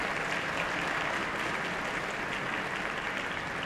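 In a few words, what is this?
applause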